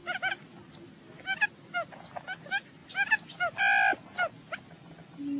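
Barred buttonquail call recording: quick clusters of short curved chirps, a brief nasal honk about three and a half seconds in, and near the end the first deep, low booming notes of the buttonquail's call.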